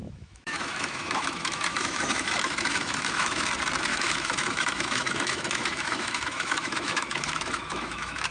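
A battery-powered ride-on toy jeep driving: its small electric motor and gears whine steadily while the hard plastic wheels crackle over gravel, starting suddenly about half a second in. Before that, brief wind rumble on the microphone.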